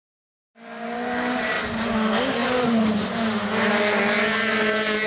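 Rally car engine revving up and down as the car is driven at speed, its pitch rising and falling with the throttle and gear changes. The sound starts about half a second in.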